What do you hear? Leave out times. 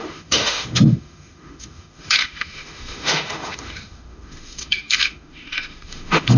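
Cordless drill/driver running on a small metal sensor bracket in several bursts.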